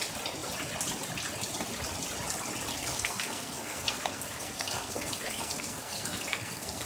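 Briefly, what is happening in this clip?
Heavy monsoon downpour: a steady hiss of rain splashing onto a flooded concrete patio and a swimming pool, dotted with many small sharp splashes, with water pouring in streams off the edge of the patio roof.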